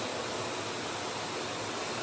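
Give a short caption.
Parrot AR.Drone quadcopter in flight, its four propellers giving a steady whirring whine with several held tones.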